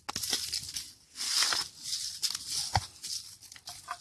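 A hand scraping and rummaging through dry dirt, dead leaves and broken cinder block chunks, gritty rustling in uneven bursts with a few small knocks of fragments against each other.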